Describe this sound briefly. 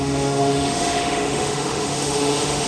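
Piasecki X-49A SpeedHawk compound helicopter in flight overhead: a steady drone of rotor, turbine and ducted tail propeller with a few held tones that shift slightly in pitch, getting somewhat louder as it goes.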